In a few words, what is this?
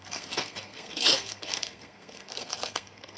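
plastic bag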